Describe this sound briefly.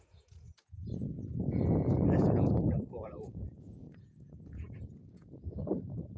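Footsteps on a gravel and grass path as a camera holder walks.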